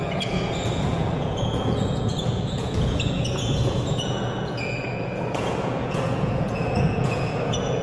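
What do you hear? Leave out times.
Badminton rally: racket strikes on the shuttlecock and sneakers squeaking on a wooden gym floor, echoing in a large hall.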